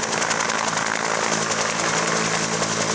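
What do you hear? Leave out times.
Bell UH-1 Iroquois helicopter with its two-blade main rotor chopping steadily over the running turbine. It lifts off the ground and flies away low across the field, and the sound stays loud throughout.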